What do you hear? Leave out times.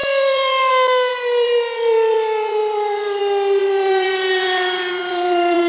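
RSH-10 "Thunderbeam" outdoor warning siren sounding a steady alert tone.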